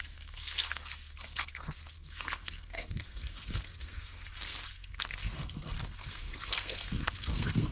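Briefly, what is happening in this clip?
Shallow water sloshing and trickling, with many irregular short splashes and knocks, from hands working through a bill's strained-down water to catch fish.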